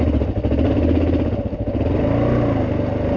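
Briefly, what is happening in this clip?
Dual-sport motorcycle engine running under load.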